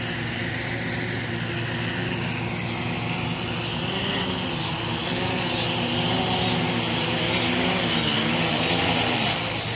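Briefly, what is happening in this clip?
Small FPV quadcopter's motors running with a whine whose pitch wavers up and down with the throttle.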